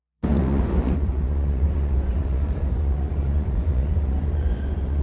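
Steady outdoor street noise with a deep low rumble, typical of traffic and wind heard from a moving bicycle. It starts suddenly about half a second in after a moment of silence.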